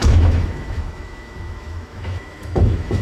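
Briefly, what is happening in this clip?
A large sheet of plywood being lowered onto wooden floor joists and shuffled into place, scraping and knocking against the framing.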